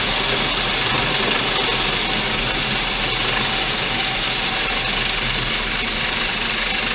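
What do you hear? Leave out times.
Coast Guard MH-65 Dolphin helicopter hovering low overhead: a loud, steady rush of rotor noise and downwash with a constant high turbine whine on top.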